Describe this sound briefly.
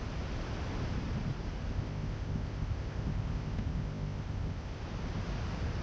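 The wide curtain of waterfalls at Iguaçu Falls crashing into the river, heard close up as a loud, steady rush of water.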